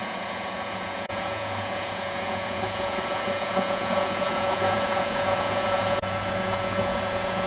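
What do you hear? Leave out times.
Electric heat gun running, its fan blowing hot air with a steady hum over the rush of air, shrinking heat-shrink tubing onto a speaker connector.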